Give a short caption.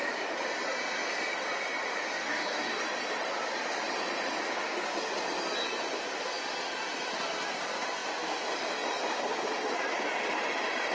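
Freight cars of a CSX trash train rolling past: steady noise of steel wheels running on the rails, with a faint thin steady squeal from the wheels.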